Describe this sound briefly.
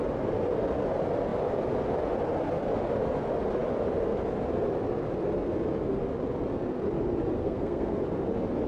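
A steady, even rushing noise with no tones, rhythm or separate events, strongest in the low-middle range.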